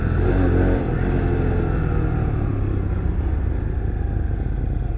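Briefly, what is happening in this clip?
A 125cc Honda Grom-clone motorcycle engine heard from the rider's seat under way. It revs up and drops back at each gear change several times.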